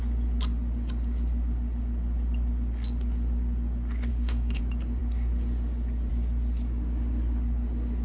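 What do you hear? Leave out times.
Carving knife slicing small chips from a wooden carving: scattered short snicks and clicks, now and then two or three close together. A steady low hum runs underneath.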